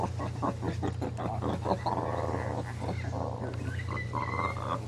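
Howler monkey howling: deep, rasping roars that open with quick rhythmic grunting pulses for about two seconds, then run into longer drawn-out roars.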